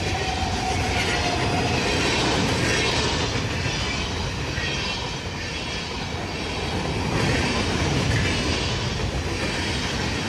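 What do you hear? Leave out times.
Freight train's tank cars and covered hoppers rolling past close by, steel wheels running on the rails in a continuous rush of noise that swells and eases as the cars go by.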